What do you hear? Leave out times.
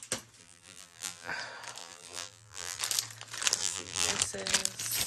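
Plastic zip-top bags crinkling and rustling in irregular bursts as they are handled.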